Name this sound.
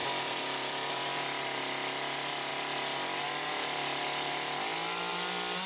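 chainsaw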